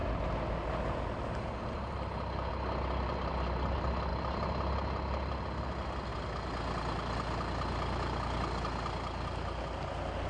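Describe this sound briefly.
Heavy semi-trailer truck's diesel engine running at low speed as the rig drives slowly past, with its multi-axle trailer rolling along the road.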